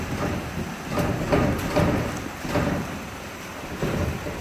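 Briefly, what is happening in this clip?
A donkey rooting and munching in a rubber tub of hay, heard as a series of irregular rustling, crunching bursts.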